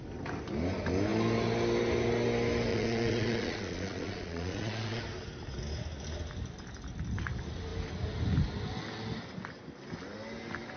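A motor vehicle pulling away: its engine note rises about half a second in, holds steady for a couple of seconds, then fades. A sharp thump comes about two thirds of the way through, and another vehicle's note starts rising near the end.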